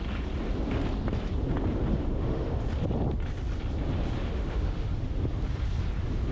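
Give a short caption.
Wind buffeting the action camera's microphone as a skier runs downhill at about 35 km/h, a steady heavy rumble, with the intermittent hiss and scrape of skis carving across packed snow.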